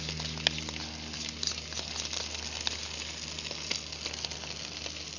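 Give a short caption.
Sausages sizzling and spitting in a hot skillet: a steady hiss peppered with sharp crackles, over a low steady hum.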